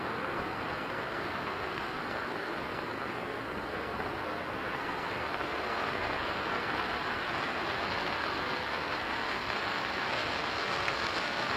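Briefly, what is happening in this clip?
RS-25 liquid-hydrogen/liquid-oxygen rocket engine firing steadily on a test stand: a continuous, loud rushing noise that keeps the same pitch and level throughout.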